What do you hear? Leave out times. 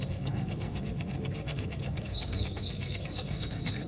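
Dry toothbrush bristles scrubbing over a dusty computer motherboard, a continuous scratchy rubbing of many quick strokes.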